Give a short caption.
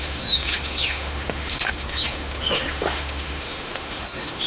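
Birds chirping, many short falling calls one after another, with a few sharp clicks as green chillies are sliced against an upright blade fixed in a wooden base. A faint low hum lies underneath.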